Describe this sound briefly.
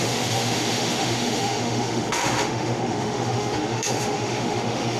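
Chicken pieces sizzling in a frying pan as they are stirred, with several sharp clinks of the metal utensil against the pan.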